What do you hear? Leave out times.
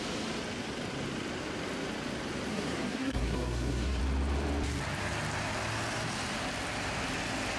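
Traffic driving through steady rain on a wet street: engine noise and tyres hissing on the soaked road.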